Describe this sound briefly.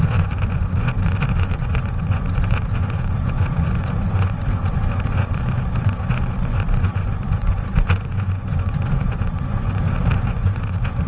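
Steady wind rumble on the microphone with tyre and road noise from a bicycle being ridden, and scattered small knocks and rattles throughout.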